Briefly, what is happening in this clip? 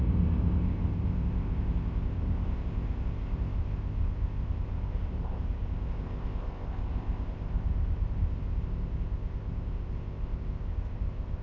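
Triumph TR7 V8 cruising at a steady speed, heard inside the cabin: a steady engine drone over heavy low road rumble.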